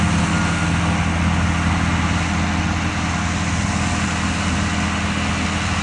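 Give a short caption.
Reform Mounty slope tractor's engine running steadily while mowing, a constant drone.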